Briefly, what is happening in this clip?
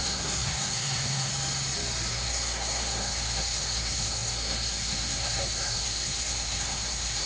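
Sport-fishing boat's engines running with a steady drone while the boat is under way.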